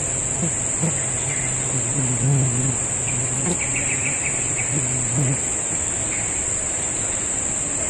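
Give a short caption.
Insects droning steadily in a high, unbroken buzz.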